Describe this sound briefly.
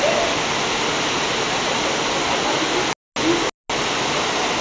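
Waterfall and whitewater rapids rushing steadily.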